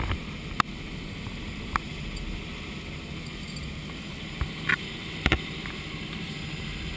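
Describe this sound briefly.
Helicopter engine and rotor drone heard from inside the cabin, steady throughout.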